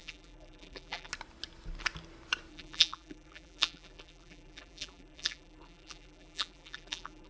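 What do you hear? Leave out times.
Close-up mouth sounds of eating ice cream off a small plastic spoon.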